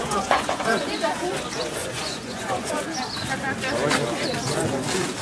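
Indistinct chatter of a group of people talking at once, with a few sharp clicks.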